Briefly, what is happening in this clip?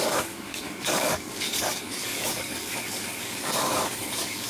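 Vacuum cleaner running, its hose nozzle sucking caked dust off a vacuum filter tray; the rush of air swells and changes repeatedly as the nozzle is pressed to and drawn across the filter.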